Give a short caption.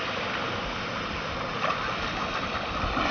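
Ocean surf washing onto a rocky shore, swelling and easing a few times.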